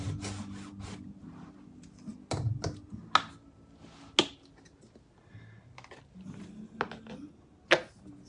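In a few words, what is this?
paintbrush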